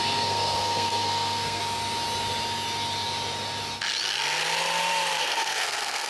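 Hand-held angle grinder with a carving disc running freely, not yet cutting into the wood: a steady motor whine. About two thirds of the way in, its pitch swells up and falls away again.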